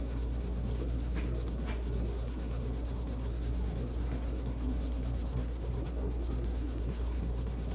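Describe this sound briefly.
Metal polish being buffed by hand onto a bare steel pistol slide (a Taurus 709 Slim): a soft, steady back-and-forth rubbing, over a low steady hum. The slide has been stripped of its black finish and is being polished toward a mirror shine.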